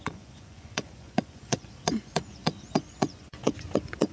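Hammer knocking small wooden stakes into the ground: a run of sharp knocks, about three a second, growing louder in the second half.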